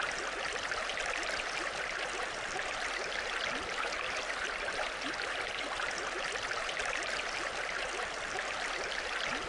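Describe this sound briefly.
Aquarium air bubbles rising and breaking at the water surface: a steady bubbling and trickling made of many tiny pops over an even water hiss.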